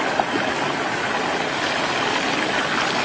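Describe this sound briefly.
Whole river fish frying in hot oil in a pan over a wood fire: a steady hissing sizzle.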